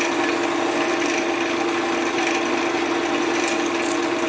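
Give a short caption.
Epoxy resin and wood piece turning on a wood lathe while a turning tool cuts the resin.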